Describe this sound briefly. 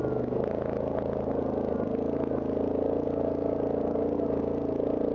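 Yamaha Grizzly ATV engine running steadily while the quad crawls over a rocky trail, with some rattling clatter over the engine note.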